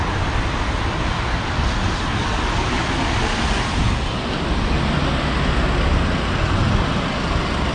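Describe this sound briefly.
City street traffic: cars passing, in steady tyre and engine noise over a deep low rumble.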